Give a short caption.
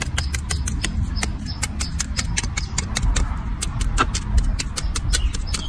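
Short clicks and scrapes of hand work in a plastic basin of potting soil.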